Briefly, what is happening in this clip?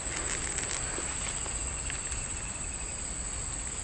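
Steady, high-pitched chirring of insects over faint outdoor ambience.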